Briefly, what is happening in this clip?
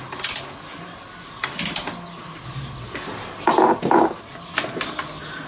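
Hand tools working the steel bolts of a dirt bike's handlebar clamp, a small ratchet among them.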